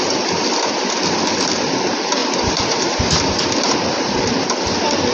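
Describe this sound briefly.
Rain on a window pane: a steady hiss of rainfall with many small, sharp ticks of drops striking the glass.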